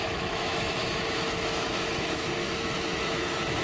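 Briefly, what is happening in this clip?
Airbus A320neo airliner's turbofan engines running at taxi power as the jet rolls along the taxiway: a steady rushing noise with a steady hum and fainter, higher whines running through it.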